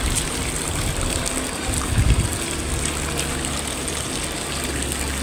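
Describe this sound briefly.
Steady rush of flowing water.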